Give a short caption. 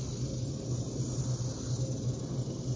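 Open-air ambience: low, uneven wind rumble on the microphone under a steady high hiss, with no distinct events.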